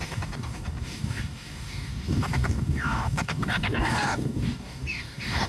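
Nestling birds calling from the nest: several bursts of harsh, rapid, raspy calls, with short chirps that slide in pitch near the end, over a low rumble of wind and handling noise.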